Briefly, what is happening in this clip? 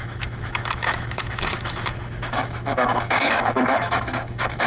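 Spirit box sweeping through radio frequencies.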